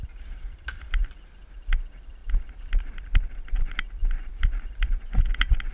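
Footsteps crunching and crackling through dry leaf litter, about two a second, with heavy low thumps and rumble from the body-carried camera jolting with each step.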